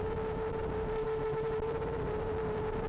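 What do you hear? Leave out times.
FPV quadcopter's brushless motors and propellers whining steadily in flight, the pitch bobbing up and down a little with throttle, over a steady low rumble.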